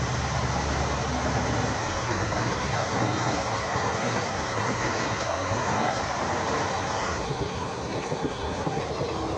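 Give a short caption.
A diesel locomotive hauling a passenger train approaches.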